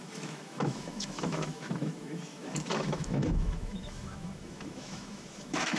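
Knocks and thumps of handling on a fiberglass boat deck while a freshly caught crappie is dealt with, the loudest thump about three and a half seconds in and a short clatter near the end, over a faint steady hum.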